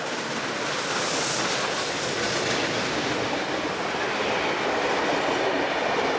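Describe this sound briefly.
Steam-hauled train of NSW locomotives 3237 and 5917 double-heading through a station.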